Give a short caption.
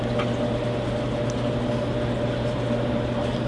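Steady mechanical hum filling the room, with faint scraping and a few light clicks as a craft knife cuts a strip of cowhide along a steel square.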